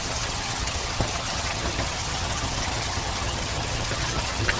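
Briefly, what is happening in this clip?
Steady rain falling, a constant hiss with a few brief ticks.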